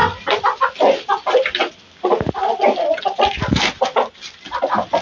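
A flock of chickens clucking: many short clucks from several birds at once, repeated closely.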